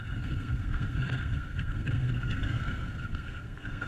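Wind buffeting the microphone on a boat on a choppy lake, a low rumble with water noise, over a steady thin high hum. A few sharp clicks come through, the loudest about a second and a quarter in.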